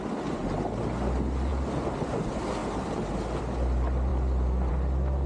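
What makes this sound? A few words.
car engine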